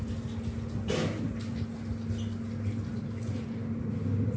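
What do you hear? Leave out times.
Steady low background hum.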